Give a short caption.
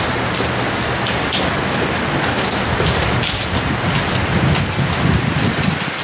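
Steady rain falling: an even hiss with many separate drop hits through it.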